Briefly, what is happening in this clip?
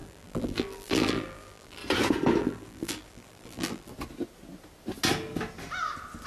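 Tin snips cutting through thin black sheet-steel stovepipe.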